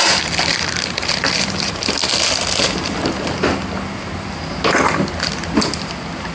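Thin plastic bag crinkling and small plastic capsule parts clicking as they are handled, in scattered short bursts with a sharper click just after the start.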